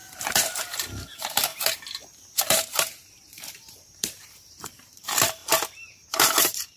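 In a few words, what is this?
hand planter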